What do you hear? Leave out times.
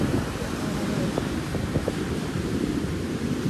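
Surf and wind blowing across the microphone: a steady noise, heaviest in the low end.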